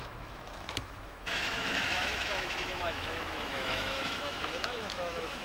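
A low steady rumble that cuts off abruptly about a second in. Voices talking outdoors follow, over the same low background rumble.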